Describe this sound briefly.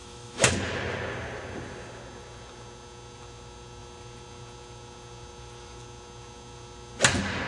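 Golf club striking balls off an artificial-turf hitting mat.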